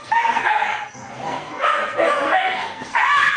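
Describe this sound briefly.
Phu Quoc dogs barking and yelping in a rapid series of short, sharp calls while two of them tussle mouth to mouth.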